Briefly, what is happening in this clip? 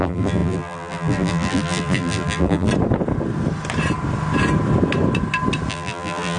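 An engine running steadily.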